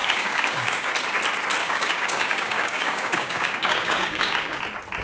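Audience applauding, many hands clapping densely and steadily, fading out near the end.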